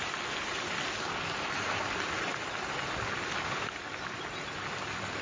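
Pond water fountain splashing steadily.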